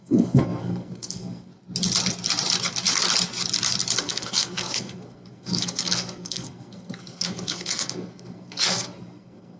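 Crackling and rustling of a 1989 Bowman baseball card pack being opened and its cards handled: a dense stretch of about three seconds, then several shorter bursts.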